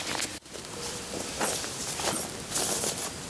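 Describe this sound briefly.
Camping gear being handled close up: scattered rustles, clicks and taps.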